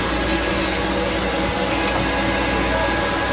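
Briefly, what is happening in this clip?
Steady machinery hum in a motor yacht's engine room: a low rumble with several steady tones over it.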